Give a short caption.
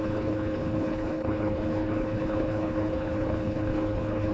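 ARV Super 2 light aircraft's engine and propeller running steadily in flight, heard from inside the cockpit as a loud, even drone with a strong steady hum.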